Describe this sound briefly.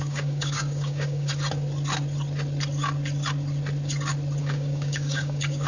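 Freezer frost crunching and crackling close to the microphone in a dense, rapid run of small crackles, over a steady low hum.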